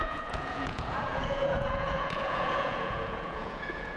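Basketball bouncing on a hardwood gym floor: a handful of sharp, irregularly spaced thuds.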